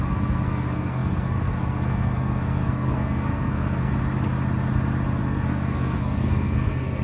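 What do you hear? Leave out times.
Wood-Mizer LT40 sawmill engine running while its hydraulics work the log.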